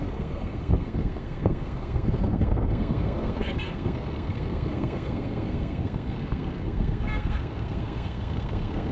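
Wind rush and engine rumble from a motorcycle on the move, with two short horn toots, the first about three and a half seconds in and the second about three seconds later.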